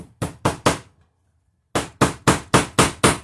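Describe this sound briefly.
A hammer driving a cable staple into wood to fasten electrical cable. Four quick strikes, a short pause.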